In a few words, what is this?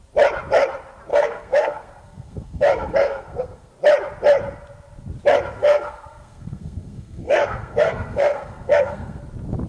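dog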